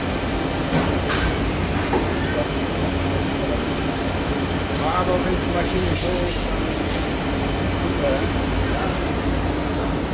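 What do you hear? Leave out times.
Doosan Puma 2600 CNC lathe running: a steady machine hum.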